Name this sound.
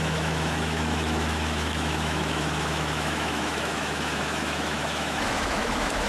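creek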